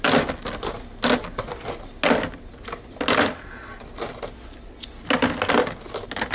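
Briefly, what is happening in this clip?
Small glass contact-lens vials with plastic caps clicking and clinking against each other as they are picked up and set back down in a drawer tray.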